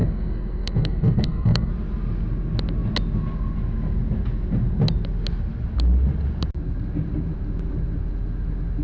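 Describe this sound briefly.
Steady rumble of a passenger train running, heard from inside the carriage.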